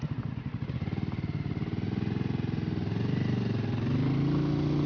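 Motorcycle engine running under way, a rapid pulsing note. About two seconds in the engine note climbs as the bike speeds up, then it holds steady near the end.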